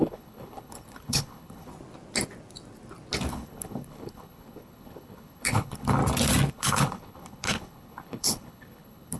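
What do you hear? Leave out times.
Irregular sharp cracks and crunches of a chalk-coated baked clay ball being picked apart with a thin metal tool and bitten.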